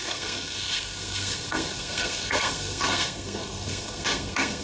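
Chopped tomato, onion and carrot sizzling in a non-stick frying pan as a spatula stirs them, scraping and knocking against the pan about five times.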